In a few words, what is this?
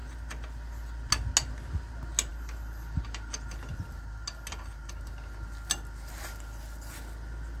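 wire handling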